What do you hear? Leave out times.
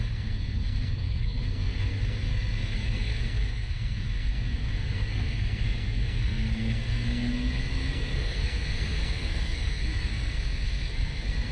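Porsche 968's 3.0-litre four-cylinder engine under way, heard with heavy tyre and wind noise as a steady low drone, the engine pitch rising briefly a few times as it accelerates.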